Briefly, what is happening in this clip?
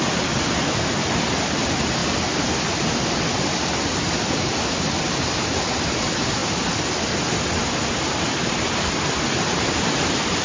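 Dolgoch Falls waterfall: falling water making a steady, dense rush that holds even throughout.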